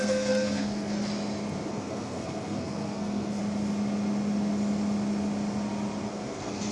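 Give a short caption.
MTR M-Train metro carriage in motion, heard from inside: steady running noise of wheels on rail with a low hum throughout.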